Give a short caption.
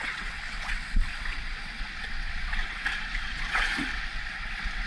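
River water flowing and splashing around an inflatable raft.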